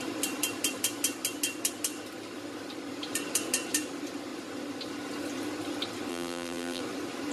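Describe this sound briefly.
Oil sizzling steadily in a wok as fried sliced chillies are lifted out. A metal spatula clinks against the wok and a stainless bowl in about seven short bursts.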